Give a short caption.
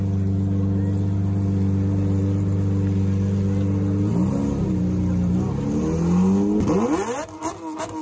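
Lamborghini Murciélago's V12 engine held at steady raised revs.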